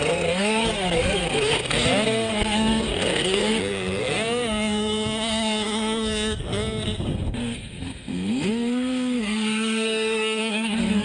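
Small dirt bike engine under hard riding, revving up and holding, then easing off and climbing again several times as the throttle is worked through the corners.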